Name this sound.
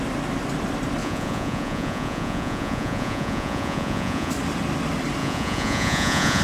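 electric locomotive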